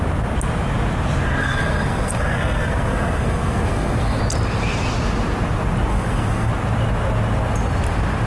Punto Franco Nord, Trieste, Italy - ambience, a few drops, mosquitos
atmosphere with dripping water and mosquitos
(SD702, AT BP4025)